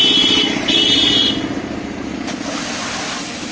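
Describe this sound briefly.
Aimex electric pressure washer running.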